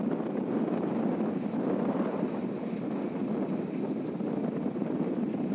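Steady wind noise on the microphone aboard a moving vessel: an even rushing sound with no clear engine note.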